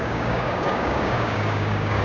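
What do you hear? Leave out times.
Steady road traffic noise, an even wash of passing cars.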